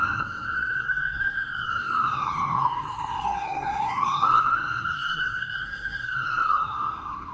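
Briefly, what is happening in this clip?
Emergency vehicle siren on a wail.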